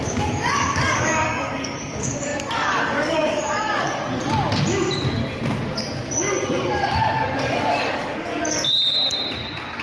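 Basketball dribbling on a hardwood gym floor, with players' and spectators' voices echoing in a large hall. A brief high-pitched tone sounds near the end.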